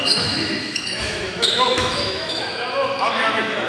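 Basketball game in play: a ball bouncing on the hardwood court, short high sneaker squeaks, and players' voices.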